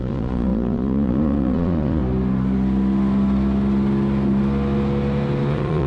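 Outboard motor pushing a small aluminium boat, throttled up: its engine note climbs in pitch over the first two to three seconds, then holds steady as the boat runs at speed.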